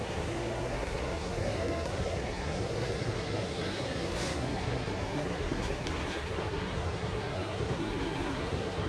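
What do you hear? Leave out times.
Steady rush of a small creek's fast-flowing water, with low wind rumble on the microphone and a few brief rustles of brush.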